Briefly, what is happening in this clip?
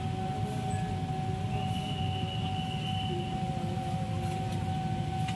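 Diesel-electric locomotive approaching slowly at a level crossing.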